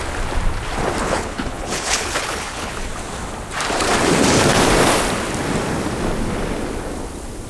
Soundscapes > Nature
WATRSurf-Gulf of Mexico Offshore, Waistdeep in Gulf, breaking waves, strong surf 545AM QCF Gulf Shores Alabama Zoom H3VR
4-channel surround audio, Waist-Deep in gulf of mexico with strong surf.
wind, field-recording, surf, beach